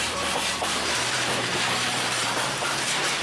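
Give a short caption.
Freight train wagons rolling past close to the track: a steady rumble of steel wheels on rails with a rapid, irregular clatter and clicking from the wheels and couplings.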